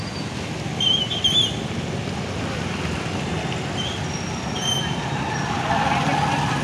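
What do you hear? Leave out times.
Street traffic with motorcycles and cars passing and people's voices in the background. A short high beep.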